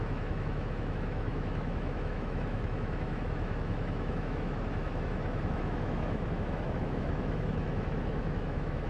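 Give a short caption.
A steady engine drone with an even hum.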